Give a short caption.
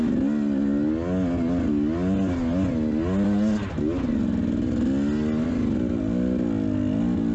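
Two-stroke 250 cc enduro motorcycle engine (2017 Husqvarna TE 250) revving up and down repeatedly under load on a steep, rough dirt climb, its pitch rising and falling with the throttle.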